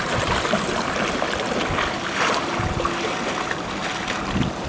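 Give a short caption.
Steady wash and trickle of water around a small sailboat's hull as it motors under electric drive.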